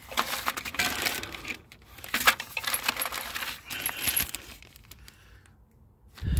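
A plastic bag of metal hardware rustling and clinking as it is handled and lifted out of a porcelain toilet tank, with many small metallic clicks and tinkles and paper crinkling.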